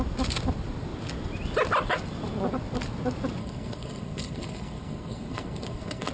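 Domestic chickens clucking, with a quick run of about three loud clucks a little over one and a half seconds in. Two sharp clicks follow near the end.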